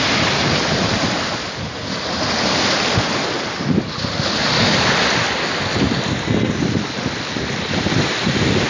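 Small sea waves breaking and washing in shallow surf, a steady rushing wash that swells and eases, with wind buffeting the microphone.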